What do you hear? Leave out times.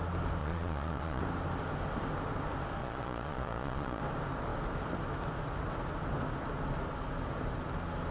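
Roadster driving along a wet road at steady speed: a low, steady engine drone under a constant wash of tyre and road noise.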